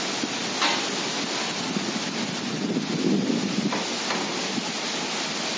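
Strong storm wind gusting through palm trees and buffeting the microphone: a steady rushing noise that swells heavier in the middle, with two brief clicks, about half a second in and about three and a half seconds in.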